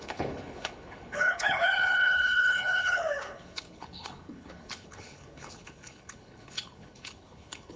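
A rooster crows once, a single call of about two seconds that rises at the start, holds steady and falls away at the end. Scattered light clicks follow.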